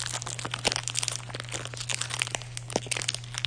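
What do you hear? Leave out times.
Dense crackling and crinkling, thick with small clicks and pops, over a steady low hum.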